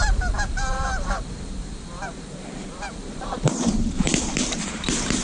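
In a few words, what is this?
goose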